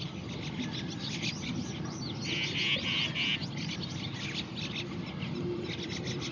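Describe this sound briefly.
Green bee-eater (Merops orientalis) calling.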